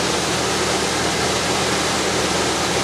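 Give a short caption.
Pressure washer spraying water onto a combine harvester: a steady hiss of spray with a steady low hum underneath.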